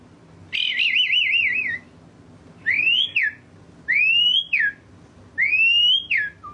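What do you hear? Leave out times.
A caged Asian pied starling (pied myna) singing. It opens with a fast chattering run.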